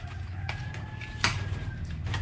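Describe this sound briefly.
Scattered light clinks and taps of a spoon and fork against plates during a meal, over a steady low hum.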